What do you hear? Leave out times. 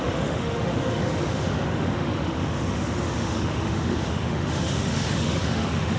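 Norfolk Southern freight train passing close by: the steady drone of diesel locomotive engines over the rumble of cars rolling on the rails.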